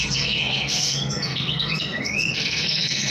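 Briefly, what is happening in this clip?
A small caged songbird singing.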